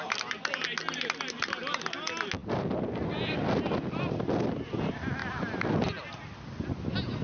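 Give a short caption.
Touchline sound of amateur football matches: players and spectators shouting and calling out, with sharp clicks and knocks among the voices.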